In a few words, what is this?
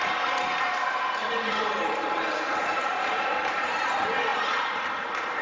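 scoreboard horn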